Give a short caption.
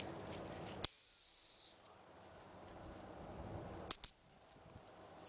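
Dog-training whistle blown in a pattern.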